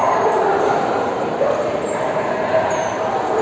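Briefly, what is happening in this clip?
A dog barking over the background chatter of people.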